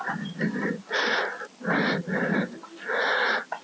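Breathing: three noisy breaths about a second apart, each about half a second long.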